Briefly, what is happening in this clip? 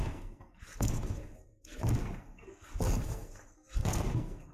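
Close-range uppercuts landing on the chin of a freestanding body-opponent training dummy.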